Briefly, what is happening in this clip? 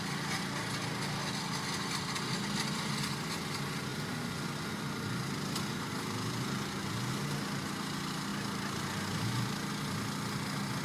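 Engine of a lifted Bolens garden tractor running steadily under load as it drives through a pond on paddle tires, with water churning and splashing at the wheels.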